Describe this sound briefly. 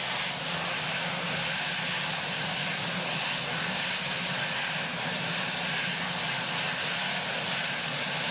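Marine One helicopter running on the ground: a steady engine rush with a thin, steady high whine over it, unchanging throughout.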